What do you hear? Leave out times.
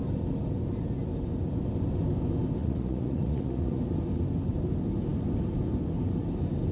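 Steady cabin noise of a jet airliner on final approach, heard from a window seat over the wing: engine and rushing airflow, with a faint steady hum.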